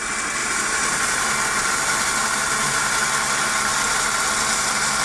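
Electric winch motor of a CF Moto UForce 1000 reeling in its rope, held taut by hand so it winds neatly onto the drum. A steady motor-and-gear whine that starts suddenly and cuts off shortly before the end.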